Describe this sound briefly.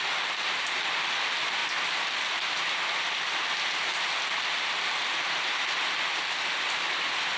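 Steady rainfall: an even hiss of many droplets, with a few slightly louder drop ticks scattered through it.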